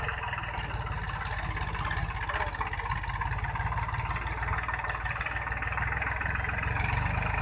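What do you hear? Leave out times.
Farm tractor's diesel engine running steadily while it pulls a tined cultivator through ploughed soil.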